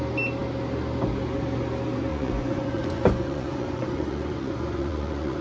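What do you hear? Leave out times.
Steady electrical hum with fan noise from a solar inverter running a load of about 1500 W off a 48 V server-rack battery.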